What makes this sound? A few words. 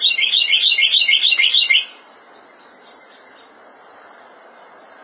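wren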